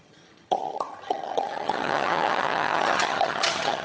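Sharp hand slaps of a Hungarian folk slapping dance, hands striking thighs, chest and boots. They start suddenly under a second in after near silence, come as single slaps a few tenths of a second apart, then keep going irregularly as a steady wash of noise rises under them about halfway through.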